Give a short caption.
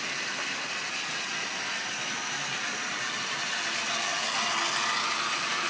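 Model railway train running on sectional track: wagon wheels rumbling and clicking over the rail joints, with the locomotive's small electric motor whirring.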